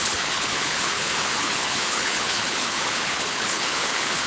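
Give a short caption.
Steady rain falling, an even hiss with a couple of faint drop ticks.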